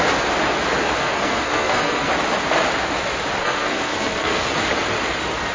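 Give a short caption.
A steady loud rushing hiss, with faint clicks and rattles of plastic steering column shrouds being pried apart and handled.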